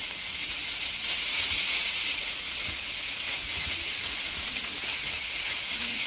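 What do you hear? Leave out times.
Java fried rice sizzling as it fries in a nonstick skillet, stirred and turned with a silicone spatula that gives faint scrapes and taps.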